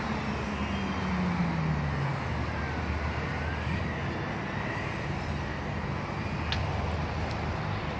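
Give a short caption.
Steady city road traffic hum.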